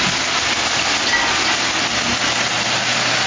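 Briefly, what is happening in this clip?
Octopus, zucchini and carrot stir-frying in a pan over high heat: a steady sizzle.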